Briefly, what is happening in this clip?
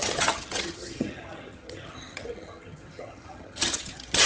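Bowman trading-card pack wrappers crinkling as packs are opened and handled, in irregular bouts with short quieter pauses between.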